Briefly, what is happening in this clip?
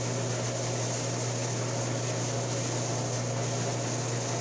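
Electric power edger (flanger) running with a steady motor hum while curved sheet-metal duct pieces are fed through its rollers to turn their edges.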